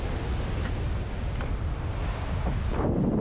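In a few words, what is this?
wind and surf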